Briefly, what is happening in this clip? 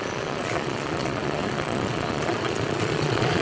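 Street noise heard while riding a bicycle along a town road: a steady hiss of tyres and traffic.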